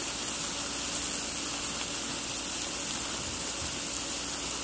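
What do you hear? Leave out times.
A mass of darkling beetles crawling and scrabbling over one another in a metal bowl.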